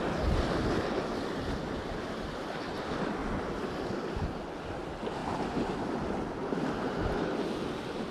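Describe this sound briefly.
Sea surf washing and breaking against rocks, a steady rushing wash with swells, mixed with wind buffeting the microphone.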